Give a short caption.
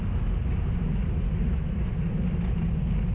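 Steady low drone inside the cabin of a US Navy P-8A Poseidon patrol aircraft in flight.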